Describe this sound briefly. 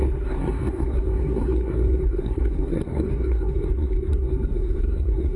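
Wind rushing over a handlebar-mounted GoPro on a road bike descending at speed: a steady, loud, low rushing noise.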